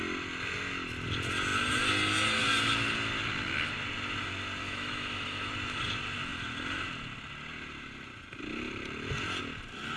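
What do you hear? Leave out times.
KTM 450cc single-cylinder four-stroke motocross engine under way in sand, revving up and falling back again and again as the throttle is worked, with wind rushing past the helmet.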